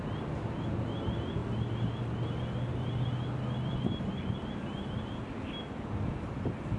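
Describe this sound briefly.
Steady engine drone with a low hum, as of the fire engine or a gas-powered ventilation fan running.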